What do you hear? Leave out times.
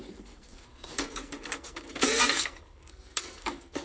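Irregular clicks, clacks and rattles of plastic connectors, hand tools and metal parts as an old desktop PC is taken apart inside its steel case.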